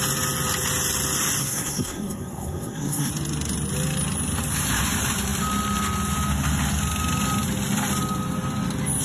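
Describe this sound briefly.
ASV RT-135 compact track loader running a forestry mulcher head, its engine working steadily under shifting load with a grinding hiss from the mulching drum.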